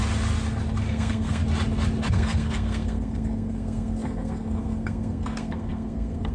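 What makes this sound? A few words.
rice pouring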